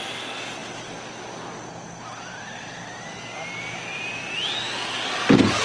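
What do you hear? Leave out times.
Traxxas Slash 4x4 RC short-course truck running on asphalt, its electric motor whining up in pitch on three runs.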